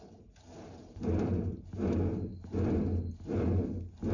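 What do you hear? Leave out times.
A hand-cranked clay blower forcing air into a charcoal forge.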